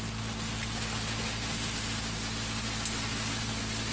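Steady engine drone heard inside a moving vehicle's cabin, under a constant hiss of heavy rain and tyres on a wet road.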